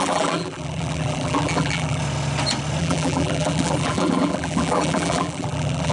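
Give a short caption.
A 360° excavator's diesel engine running steadily, with a Baughans bucket crusher working off its hammer circuit. Scattered knocks.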